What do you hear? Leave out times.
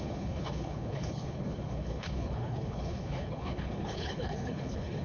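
A boat's engine rumbling steadily, heard on board, with people talking in the background.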